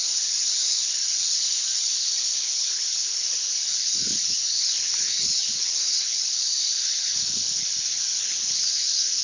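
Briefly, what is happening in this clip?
Steady, high-pitched hiss of a summer cicada chorus, with a few faint clicks and brief low knocks beneath it.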